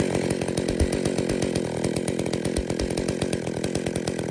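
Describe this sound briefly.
Old Stihl two-stroke chainsaw idling steadily at about 2,500 rpm. At that speed its centrifugal clutch is already starting to engage and turn the chain, well below the 3,500 rpm where engagement should begin: the fault of a chain spinning at idle.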